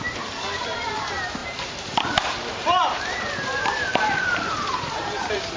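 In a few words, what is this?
handball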